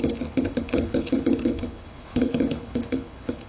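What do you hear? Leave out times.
Metal spoon beating egg and milk in a glass bowl: rapid clinks of the spoon against the glass with a faint liquid slosh, in four runs broken by short pauses.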